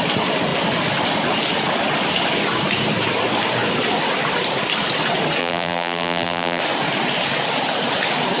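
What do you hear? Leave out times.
Heavy rain mixed with hail pouring down steadily: a dense, even hiss of drops and hailstones striking the ground and rooftops.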